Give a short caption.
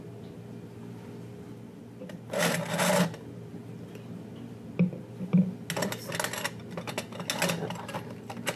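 Glass lab ware, a graduated cylinder and test tubes among it, clinking and knocking as it is picked up and set down.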